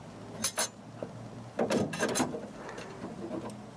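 Xenon headlight ballast of a BMW Z4 being pulled out of the headlight housing. There are two sharp clicks just under a second in, then a cluster of clicks and rattles around the middle as it comes free.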